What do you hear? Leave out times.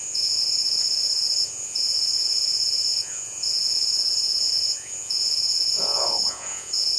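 Night insects trilling loudly.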